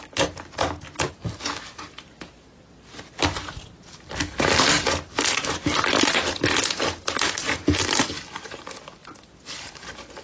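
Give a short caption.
Thick orange slime being kneaded, pressed and stretched by hand, giving a dense run of small crackles and crinkly pops.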